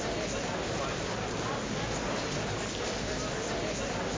crowd int show movement walla murmur active whispers no steps nice smooth detailed sweetener
recorded with Sony PCM-D50, Tascam DAP1 DAT with AT835 stereo mic, or Zoom H2